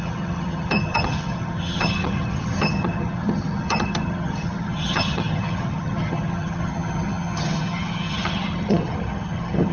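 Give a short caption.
Oxygen concentrator's compressor running with a steady low hum.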